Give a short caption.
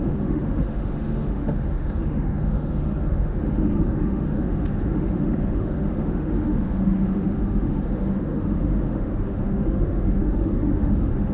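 Car driving on the road: a steady low rumble of tyres and engine.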